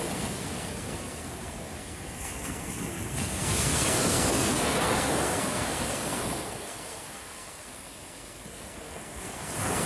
Sea shore at night-BRV
Waves at night at shoreline at Santa Clara beach, Panama - Olas en la noche en la costa de Playa Santa Clara, Panama
Beach, Olas, Playa